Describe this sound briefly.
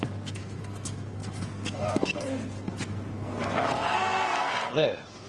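Tennis match sounds.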